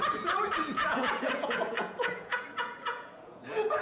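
A group of men laughing loudly in quick, repeated bursts; the laughter dies down briefly about three seconds in, then starts up again.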